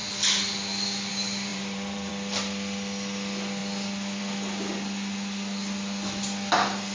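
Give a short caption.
Leaf plate making press machines running with a steady hum.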